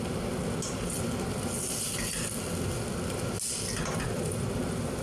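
Liver and vegetables sizzling in a frying pan on a gas burner as they are stirred with a spatula, over a steady low hum. There is a single sharp clink about three and a half seconds in, and the sound cuts out briefly near the end.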